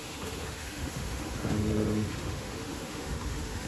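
Koi pond water running steadily, a rushing and trickling, under a low rumble. A brief low hum sounds about one and a half seconds in.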